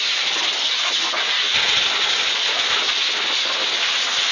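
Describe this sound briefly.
Gravitis heated car-drying blower running, a steady hiss of air blowing water out of a freshly rinsed engine bay.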